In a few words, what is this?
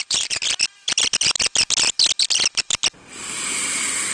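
vape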